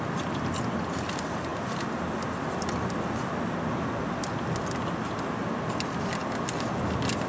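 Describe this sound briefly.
Car cabin noise while driving.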